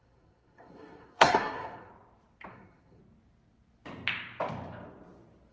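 Sharp clacks of pool balls on a billiard table, each ringing briefly. There is a loud knock about a second in and a lighter one a second later. Then, about three and a half seconds in, come three quick clacks as the cue strikes the cue ball and the balls collide.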